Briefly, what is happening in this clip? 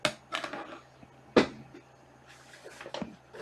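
Trading cards and their packaging being handled: a scatter of sharp clicks and snaps.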